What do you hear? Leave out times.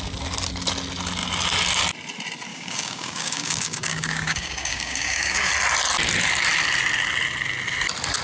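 Small plastic toy autorickshaw's wheels rolling and scraping along a rough concrete wall as it is pushed by hand.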